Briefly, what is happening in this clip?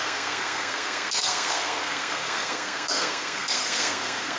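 A metal spatula knocking and scraping against a steel karahi as vegetables are stirred and fried with spices: about nine sharp, irregular clinks over a steady hiss.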